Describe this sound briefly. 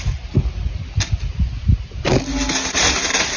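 A deer stepping through dry fallen leaves with scattered crunching steps.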